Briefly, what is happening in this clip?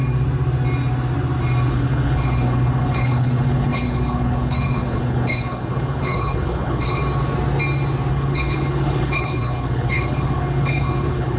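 Metra EMD F40PH diesel locomotive running as it hauls a commuter train past.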